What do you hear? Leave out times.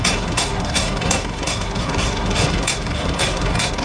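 Farmall Super H's four-cylinder gasoline engine idling steadily, heard at the exhaust stack, with the stack's hinged rain-cap flapper tapping and rattling on the pipe in a rapid, even string of sharp clicks as the exhaust pulses lift it.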